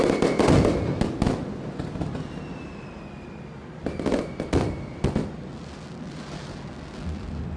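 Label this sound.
fireworks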